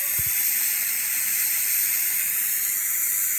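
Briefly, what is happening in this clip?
TIG welding arc from an EWM Tetrix 230 AC/DC inverter welder burning with a steady hiss.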